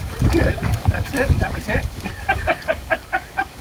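Water sloshing as a puppy wades through shallow pool water. Then, past the middle, a quick run of about eight short, high-pitched vocal pulses.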